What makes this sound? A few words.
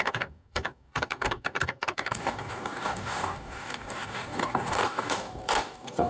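keyboard typing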